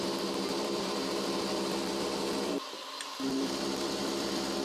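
Milling machine with an insert face mill taking a facing cut across a steel block: a steady machining drone that dips briefly about three seconds in, then resumes.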